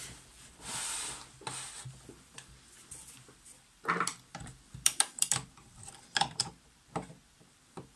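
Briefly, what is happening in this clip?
Small metal parts of a Necchi Supernova sewing machine's handwheel assembly being handled and fitted by hand: scattered clicks and knocks against the tabletop and the machine.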